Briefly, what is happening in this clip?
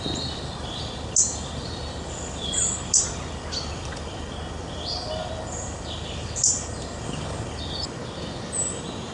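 Small songbirds' short, high chirps and call notes scattered throughout, over a faint low background hum.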